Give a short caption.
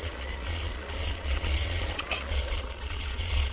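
Wind buffeting the microphone of a bike-mounted action camera while riding along a paved road: a steady low rumble that swells and fades, over a hiss of rolling tyres and air.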